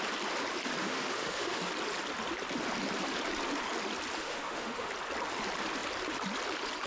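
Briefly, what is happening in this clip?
Fast-flowing river water rushing steadily over a shallow, rippled run.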